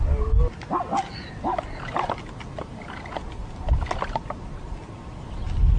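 A scattering of short animal calls, some rising in pitch, with a few low thumps, over a quiet background.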